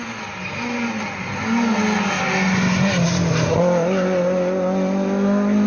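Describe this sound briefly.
Renault Clio rally car's engine at high revs as it passes close on a rally stage, its pitch wavering with throttle and gear changes.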